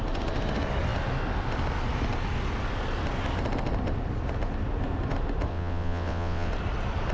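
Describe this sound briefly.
Steady rumble of a moving vehicle, with road and wind noise.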